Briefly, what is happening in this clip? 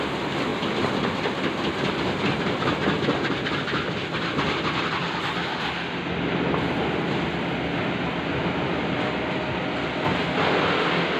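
Hydraulic log-peeling (debarking) machine running steadily, its motor and hydraulics working as the bark is stripped off logs. It makes a continuous mechanical din.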